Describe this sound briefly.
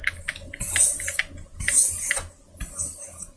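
Pen stylus working on a graphics tablet while circles are drawn quickly: faint, irregular clicks of the nib touching down and lifting.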